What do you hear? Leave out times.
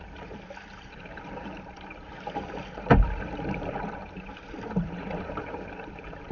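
Double-bladed kayak paddle stroking through sea water, a steady run of splashing and dripping with a few sharp knocks.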